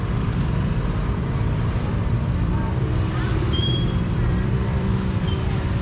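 Steady low rumble of street and market background noise, with a faint murmur of voices and a few short, high chirps.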